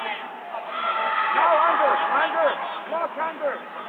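Several voices calling out and shouting over one another, loudest between about one and two seconds in.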